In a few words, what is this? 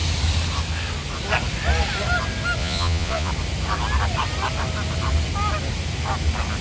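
flamingo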